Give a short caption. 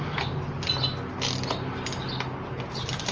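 Socket ratchet clicking in short, irregular runs, with light metal clinks of tools, as two small 8 mm bolts are undone from under the motorcycle's rear hub. A steady low hum runs underneath.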